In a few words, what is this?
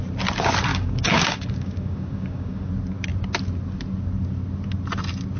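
plastic packaging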